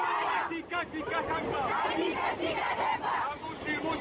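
A group of young men and women shouting a chant together, many voices at once and loud.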